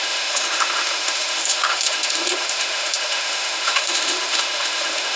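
Phillips #00 screwdriver loosening the captive screws of an iMac G4's aluminium base plate: faint, irregular small clicks and scrapes of the bit and screws, with one sharper click a little over one and a half seconds in.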